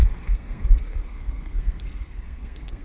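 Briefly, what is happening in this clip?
Wind buffeting an action camera's microphone in irregular gusts, low thumping rumbles over a steady hiss.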